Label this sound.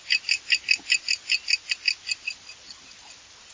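pocket watch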